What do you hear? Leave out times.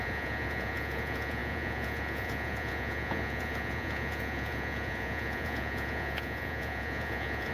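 Tow truck engine running steadily with its winch pulling under load, a steady low rumble with a steady high whine over it.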